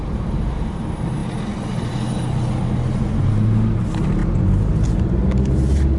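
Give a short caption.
A car engine running, heard from inside the cabin.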